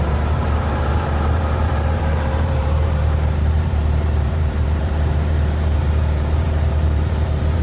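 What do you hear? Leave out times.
Cessna 175's piston engine and propeller droning steadily, as heard in the cabin.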